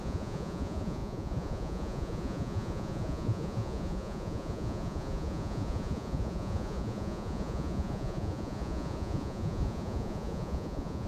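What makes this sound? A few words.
wind noise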